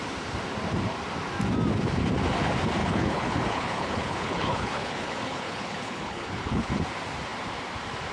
Bakio (basque country)
is the first Sunday in November and its a sunny day. People and puppies surfing and walking along the beach.
Biscay, Spain